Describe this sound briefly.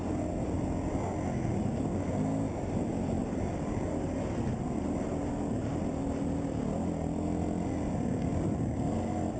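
Dirt bike engine revving up and down hard under load on a steep sandy climb.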